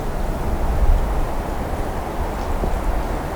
woodpecker's morse in wintery swamp
Lithuania, 25 February 2013